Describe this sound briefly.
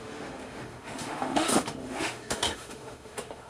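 Cardboard toy box and small plastic playset pieces being handled.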